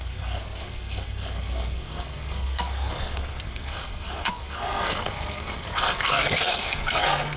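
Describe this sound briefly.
Brushless RC buggy (3300kv 3652 motor, 60 A ESC, 3S LiPo) driving over grass and dirt: irregular bursts of motor and tyre noise as it accelerates, with many sharp clicks and knocks from the chassis bouncing.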